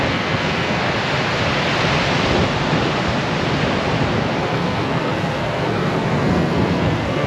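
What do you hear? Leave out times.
Ocean surf washing onto a boulder beach, a steady rushing noise, with wind on the microphone.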